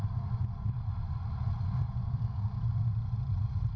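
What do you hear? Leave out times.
Wind rushing over a bicycle-mounted camera's microphone, with road noise from a bicycle riding on pavement: a loud, steady low rumble with a few faint clicks.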